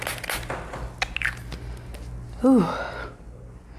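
Makeup setting spray being misted onto the face: several quick pumps of the spray bottle, short hissing puffs a few per second in the first second or so.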